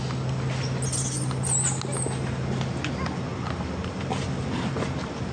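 High, thin squeaks of a baby macaque: a short run of wavering, chirp-like calls starting about a second in and lasting about a second and a half.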